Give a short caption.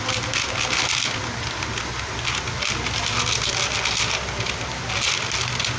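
Stickerless 4x4 speedcube being turned fast: faint runs of quick plastic clicks as its layers snap round, coming in bursts with short pauses between.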